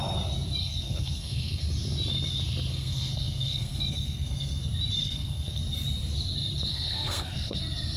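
Background ambience: a steady low hum with faint high-pitched chirps coming and going, and a single short click near the end.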